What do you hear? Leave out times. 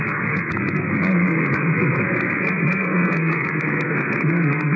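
Weak shortwave broadcast of Adventist World Radio on 9460 kHz, heard through an SDR receiver: a voice speaking in Russian, faint under a steady hiss. The audio is narrow and muffled, with a fast crackle of interference clicks over it.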